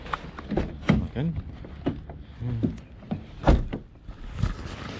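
A single loud thump about three and a half seconds in, followed by a lighter knock about a second later, between a few spoken words.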